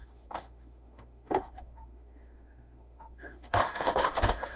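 Objects being handled on a kitchen counter: a few separate light knocks, then, a little under four seconds in, a quick run of clicks and rattles.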